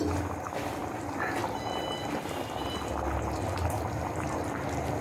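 Thick chana dal (split-chickpea lentil curry) bubbling at a boil in a frying pan, with small scattered pops.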